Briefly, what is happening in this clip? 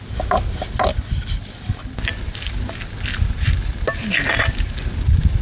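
A metal spoon stirring and scooping a moist mixture of chopped cooked greens in a metal bowl.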